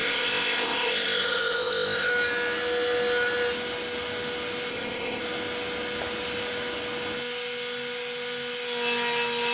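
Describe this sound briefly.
CNC machine running: several steady whining tones over a rough noise.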